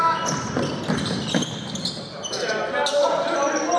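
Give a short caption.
A basketball bouncing on a hardwood gym floor during play, amid the chatter and shouts of players and spectators echoing in a large hall.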